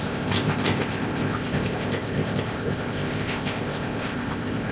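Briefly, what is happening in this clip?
Kitchen tap running into a stainless steel sink while a black frying pan is scrubbed under the stream, with a few short knocks of the pan against the sink.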